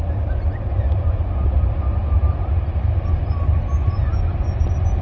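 Low, steady rumble of a distant approaching TasRail diesel-electric locomotive, with birds singing faintly over it.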